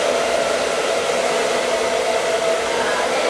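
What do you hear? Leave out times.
Handheld hair dryer switching on and running steadily, a constant tone over the rush of air, as it blows through a German Shepherd puppy's coat.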